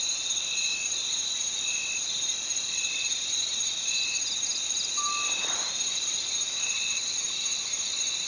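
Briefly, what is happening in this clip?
Steady insect chorus: dense, high-pitched trilling.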